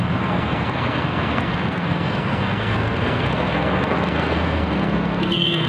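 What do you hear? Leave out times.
Steady road traffic from vehicles passing close by: a constant loud rush with a low engine hum underneath.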